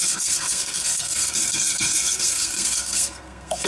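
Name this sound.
whisk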